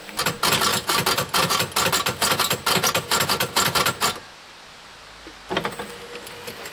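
C4 Corvette pop-up headlight mechanism chattering as the headlight raises: a rapid clatter of about six clicks a second for roughly four seconds, then a shorter, fainter burst near the end. The chatter is the sign of stripped nylon drive gears in the headlight motor.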